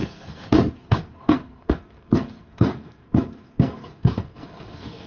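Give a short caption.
A styrofoam shipping box being handled inside a cardboard carton: rustling and scraping.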